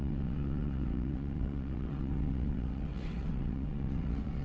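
Steady low mechanical hum with several constant pitches, unchanging throughout, and a faint brief rustle about three seconds in.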